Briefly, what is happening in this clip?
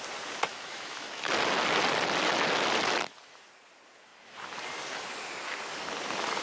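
Wind rushing over the camera microphone of a skydiver descending under an open parachute. It comes in gusts.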